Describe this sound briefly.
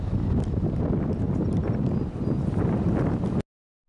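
Wind buffeting the microphone outdoors, a loud low rumble that swells and eases.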